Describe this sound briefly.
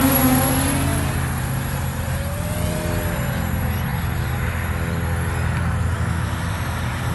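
FPV racing quadcopter's electric motors and propellers buzzing in flight.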